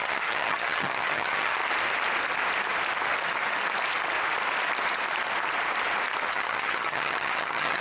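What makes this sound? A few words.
audience applause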